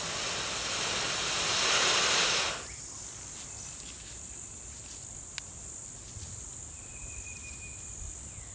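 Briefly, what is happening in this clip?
Three long breaths blown into a tinder bundle holding a bow-drill ember, to bring it to flame: each a steady rush of air that swells.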